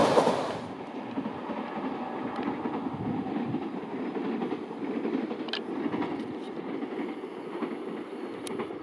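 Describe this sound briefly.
ZSSK class 757 diesel locomotive hauling an express train toward and past the listener.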